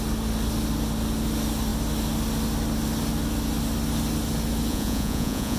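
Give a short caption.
Wake boat's inboard engine running steadily at surfing speed, a constant drone, with the rush of the churning wake behind the boat.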